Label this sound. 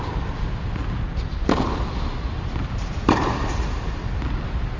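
tennis ball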